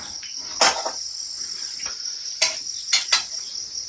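Crickets chirring steadily in a high, even band, with a few sharp metallic clinks of a utensil against a cooking pan, the loudest about a second in.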